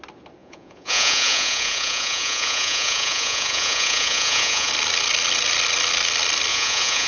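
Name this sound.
power ratchet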